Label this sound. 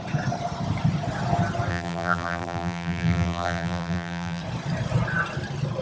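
camera shutter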